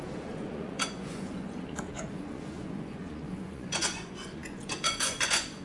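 Forks clinking against plates as people eat: a few scattered clinks, then a quicker run of them in the second half, over a steady low hum.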